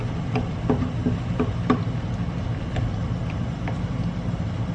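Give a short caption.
A pot of spicy stew simmering on a portable gas burner, with a steady low hum and scattered sharp clicks of a wooden spoon knocking against the pot as it is stirred.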